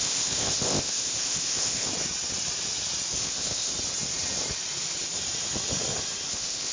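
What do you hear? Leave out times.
CNC plasma cutting torch cutting steel plate: the plasma arc and its air jet make a loud, steady hiss.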